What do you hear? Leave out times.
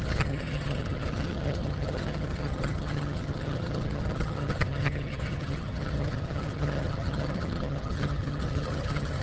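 Gravel bike tyres rolling over a gravel road: a steady rushing crunch of loose stones, dotted with many small ticks and crackles.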